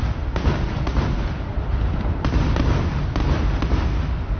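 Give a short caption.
Kerala vedikkettu fireworks going off: a continuous low crackling rumble with about ten sharp bangs at irregular intervals.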